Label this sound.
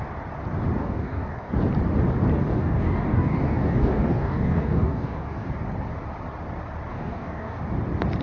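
wind, ship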